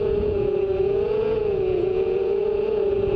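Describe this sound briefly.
FPV quadcopter's motors and propellers whining, heard from the onboard camera, the pitch rising and falling with the throttle, over low wind rumble.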